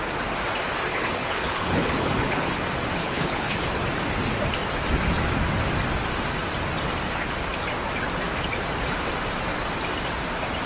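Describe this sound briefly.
Steady rain falling, with a few low rumbles of distant thunder now and then.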